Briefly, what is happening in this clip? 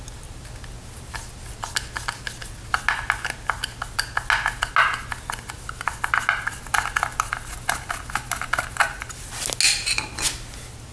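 Screwdriver backing small screws out of the polished alloy auto-advance cover on a 1951 Vincent Rapide's timing chest: a run of light metal clicks, scrapes and little rattles.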